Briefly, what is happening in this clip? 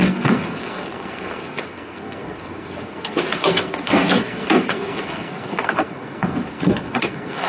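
Metal gladhand couplers on a semi truck's air lines clacking and clicking as they are fitted and twisted to lock onto the trailer's couplings.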